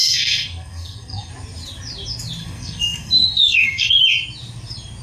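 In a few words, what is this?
songbird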